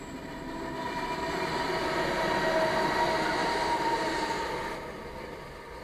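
Regional passenger train passing over a level crossing, its running noise with a faint steady whine swelling to a peak about two to three seconds in, then dropping away. Heard from inside a car waiting at the crossing.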